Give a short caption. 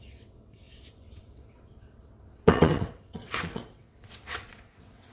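A kitchen utensil clanking against cookware as cake batter is scooped into baking pans.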